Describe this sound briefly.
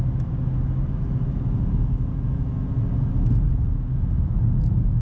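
Inside the cabin of a 1997 Toyota Mark II Grande 2.5 (JZX100) on the move: its 2.5-litre straight-six engine and tyres make a steady low drone and road rumble. A few faint ticks are heard along the way.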